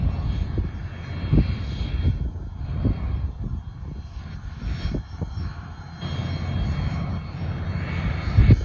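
Cessna Citation CJ4's twin turbofan engines running at low power as the jet taxis, a thin steady whine under an uneven low rumble of wind buffeting the microphone.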